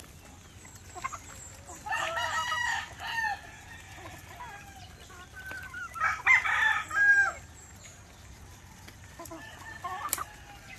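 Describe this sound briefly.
Gamefowl chickens.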